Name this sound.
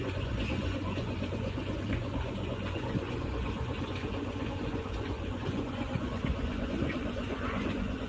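motor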